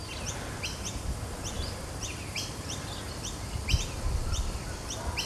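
Outdoor ambience: short high chirps repeating about twice a second over a low rumble, with a single soft low thump a little past the middle.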